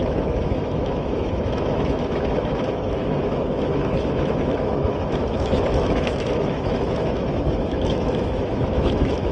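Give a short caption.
Motorcycle running steadily while being ridden over a rough dirt road, engine and road noise blended together.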